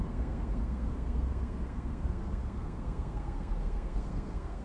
Kostel sv. Jana Nepomuckého Na Skalce byl kdysi založen jako kaplička na původní vinici Skalka. V roce 1691 ji založil na dolním konci Karlova náměstí mniši z nedalekého kláštera Na Slovanech. V roce 1706 bylo při kapli ustanoveno bratrstvo pod ochranou Panny Marie ke cti Jana Nepomuckého, svatořečeného v roce 1729.